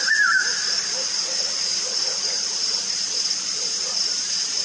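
Steady, high-pitched drone of an insect chorus from the surrounding vegetation, unchanging throughout, with a brief snatch of a voice at the very start.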